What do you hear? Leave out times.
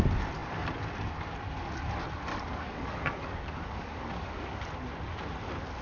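Road racing bicycles passing close by in a criterium: a steady rush of tyre hiss and moving air, with a few light clicks.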